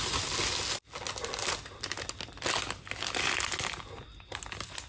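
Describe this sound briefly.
Paper rustling in bursts as a thin white paper bag is handled and pulled open.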